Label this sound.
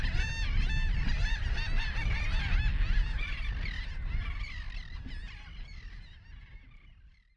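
bird flock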